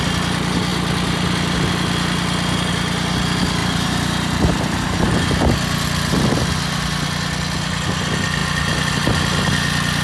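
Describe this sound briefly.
Bolens Iseki H1502 compact tractor's diesel engine idling steadily.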